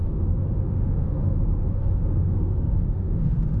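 Steady low rumble of road and engine noise inside the cabin of a Toyota van driving along a road, with a faint steady tone over it.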